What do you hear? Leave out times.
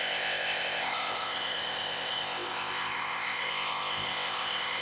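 Electric hair clippers with the guard taken off running with a steady buzz while the bare blade edges hair around the ear.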